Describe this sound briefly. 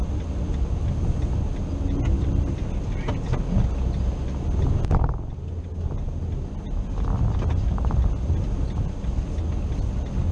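A car pushing slowly through deep snow, heard from inside the cabin as a steady low rumble of engine and tyres with occasional knocks and crunches. The car is struggling not to get stuck.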